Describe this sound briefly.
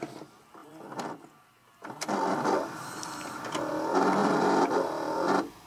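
A VHS cassette is pushed into a front-loading VCR.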